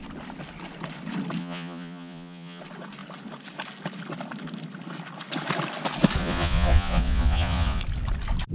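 A dog wading through shallow pond water, with small splashes that grow louder about two-thirds of the way in as it comes up close, then stop abruptly near the end.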